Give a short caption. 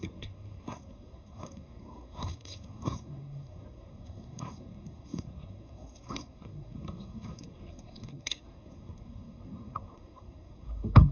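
Close-up bites and chewing of soft, crumbly 'zefir' (marshmallow-type) chalk: an irregular run of sharp crunches and crumbling clicks from the mouth.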